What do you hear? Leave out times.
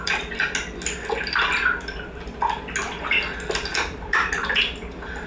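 Water splashing and dripping in irregular short bursts, over a steady low hum.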